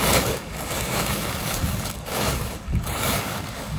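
Thin plastic garment bag rustling and crinkling as it is pulled off a trench coat on a hanger, in several pulls, loudest at the start.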